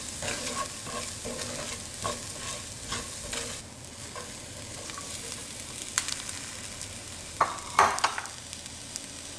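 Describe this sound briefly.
A wooden spoon stirring and scraping rice and diced onion as they sizzle in a cast-iron pan.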